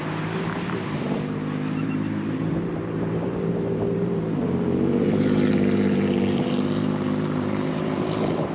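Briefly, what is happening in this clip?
Road traffic.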